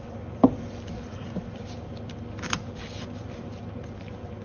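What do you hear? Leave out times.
Light clicks and taps of nail-stamping tools being handled: a metal stamping plate, polish bottle, scraper and clear silicone stamper.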